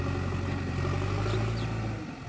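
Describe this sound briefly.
JCB 3DX backhoe loader's four-cylinder diesel engine running steadily under load while the machine drives and levels soil with its front bucket. The engine note dips briefly a few times as the load and throttle change.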